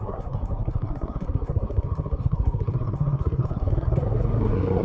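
Royal Enfield Himalayan 450's single-cylinder engine running steadily while riding, its even firing pulses dominant, rising slightly in pitch about four seconds in as the bike picks up speed.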